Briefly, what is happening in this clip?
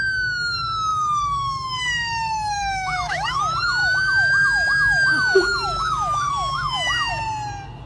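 Recorded siren played through a phone's speaker.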